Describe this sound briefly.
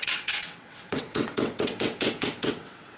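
Flintknapping: an antler billet knocks against the edge of a stone flake in single sharp clicks.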